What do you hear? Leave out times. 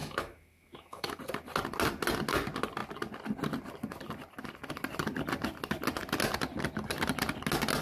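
Stainless-steel manual milk frother being pumped: the plunger is worked up and down in the milk, giving rapid metallic clinks in several runs with pauses between.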